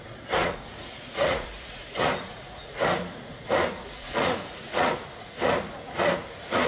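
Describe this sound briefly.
Small steam tank locomotive pulling away from a standstill.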